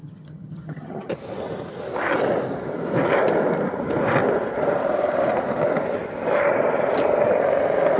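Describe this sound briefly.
Skateboard wheels rolling over smooth concrete ramps and transitions: a loud, continuous rolling rumble with occasional sharp clacks of the board.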